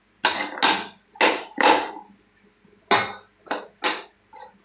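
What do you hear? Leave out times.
Wooden rolling pin rolling out stiff dough on a round rolling board, knocking and clattering against the board in irregular clusters.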